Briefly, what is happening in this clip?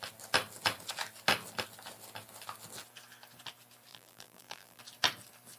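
Fingers pressing and patting soft rice-flour dough flat on oiled sal leaves: faint, irregular little clicks and pats of wet dough and leaf under the hand.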